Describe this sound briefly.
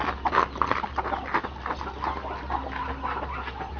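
Chickens clucking in short calls, over irregular crunching footsteps on gravelly dirt.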